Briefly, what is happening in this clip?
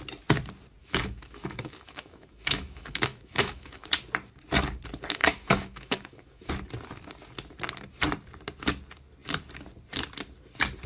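Hands squeezing and pressing a large mound of fluffy blue slime, giving dense, continuous crackling and popping as air pockets burst.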